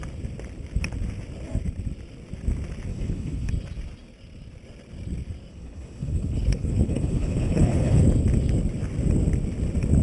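Wind buffeting the camera microphone over the rumble of mountain bike tyres on a rough dirt trail, with scattered rattles and clicks from the bike. The rumble eases for a couple of seconds about halfway, then builds louder as the speed picks up.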